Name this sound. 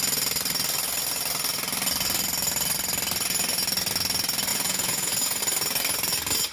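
jackhammer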